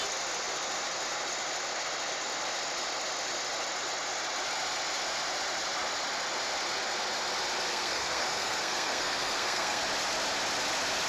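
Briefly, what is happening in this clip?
Sugarcane harvester running.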